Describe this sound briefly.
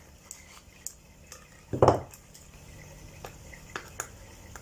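Small aluminium scales clinking and small pliers clicking as the scales are handled and linked together.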